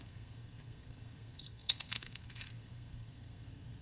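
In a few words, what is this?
soap curls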